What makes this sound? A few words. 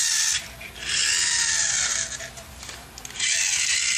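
metal bracket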